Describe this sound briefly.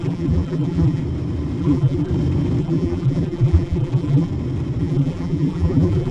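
Steady cabin noise of a Boeing 777-300 airliner in flight, heard inside the cabin: the jet engines and rushing airflow as a constant low rumble, with a faint steady tone above it.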